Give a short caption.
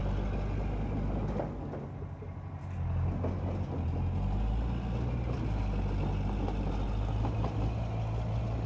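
Heavy diesel earthmoving machinery running at work, a steady low engine drone.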